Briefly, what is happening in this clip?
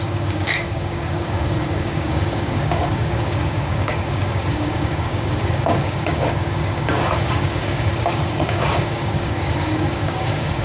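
A metal spoon stirring stir-fried eggplant in a nonstick frying pan, with a frying sizzle and spoon-on-pan knocks and scrapes.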